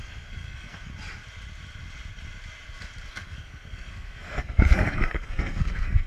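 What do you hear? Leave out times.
Bicycle-powered hand grain mill grinding buckwheat, a steady mechanical whirring and rumble from the pedalled drive and the turning burrs.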